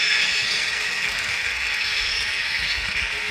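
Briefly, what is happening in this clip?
H0-scale model train of hopper wagons and a diesel locomotive rolling along the track and over points.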